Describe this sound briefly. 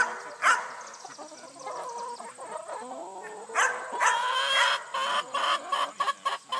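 A flock of chickens clucking and squawking almost without pause, many calls overlapping, with a rooster crowing among them.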